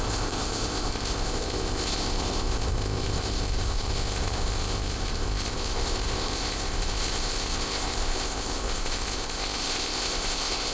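Stick (MMA) welding arc at 60 amps from a Weldinger MEW 201 SYN ECO inverter welder, the electrode burning with a steady crackling sizzle.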